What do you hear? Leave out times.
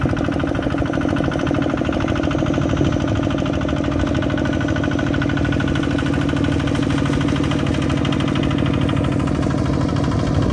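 Two-wheel walking tractor fitted with paddle wheels, its engine running steadily under load as it puddles mud in a flooded rice field. The engine grows gradually louder as the machine approaches.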